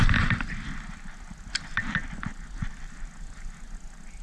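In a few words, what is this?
fish splash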